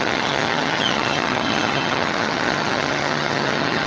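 Steady rush of city traffic noise with a faint steady hum underneath.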